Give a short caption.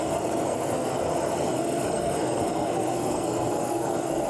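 1968 Howmet TX race car's TS325-1 gas turbine running steadily: a loud, even rush of noise with a high, steady whine over it.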